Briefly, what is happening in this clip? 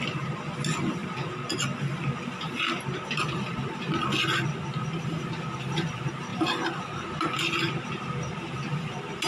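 Steel ladle stirring dry grated coconut in a steel frying pan, with irregular sharp clinks and scrapes of metal on metal over a faint steady low hum.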